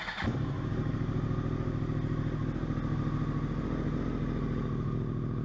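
2014 Yamaha YZF-R1's crossplane inline-four engine started on the electric starter: it cranks for under a second, catches about half a second in, and settles into a steady idle.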